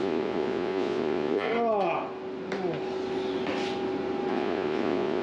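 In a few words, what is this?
welder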